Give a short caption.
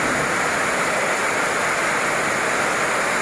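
Heavy rain pouring down, a steady loud hiss.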